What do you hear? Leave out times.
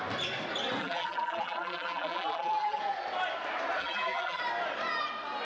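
A basketball dribbling and bouncing on a hardwood gym floor during game play, with spectators' voices talking and calling out, echoing in a large gymnasium.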